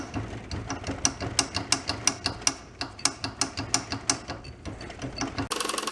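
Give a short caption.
Rapid metallic clicking and clunking from a rusted, partly seized antique tiller engine being rocked and worked back and forth by hand, to see whether its stuck valves and rod will move.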